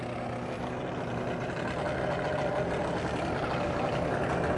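Two-stroke outboard motors idling with a rattle, growing gradually louder.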